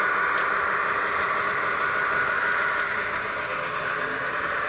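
Model train of tank wagons rolling past close by, a steady whirring rush of wheels running on metal track, with a couple of sharp clicks.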